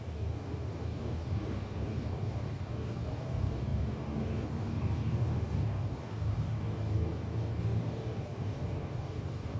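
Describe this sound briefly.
A 2011 NABI 40-SFW transit bus's Cummins ISL9 diesel engine running under way, heard from inside the bus.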